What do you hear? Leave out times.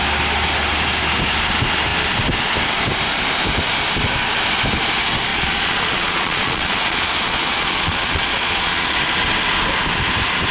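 Strong wind rushing over the microphone.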